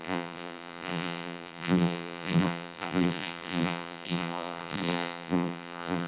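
Footsteps on bare wooden floorboards: a run of knocks and creaks about every half second, with two heavier thuds.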